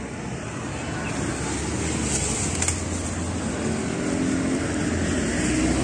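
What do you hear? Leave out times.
Road traffic: cars passing on a city street.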